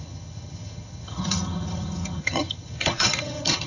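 Squeaky chair: one held squeak of about a second, then a few sharp clicks and a shorter squeak near the end.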